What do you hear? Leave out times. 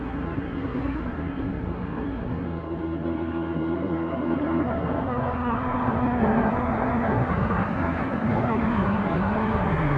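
Jet engines of a Boeing 787 running at low, taxi-level thrust: a steady rushing hum with low droning tones.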